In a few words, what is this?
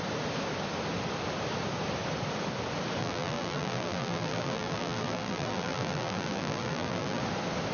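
waterfall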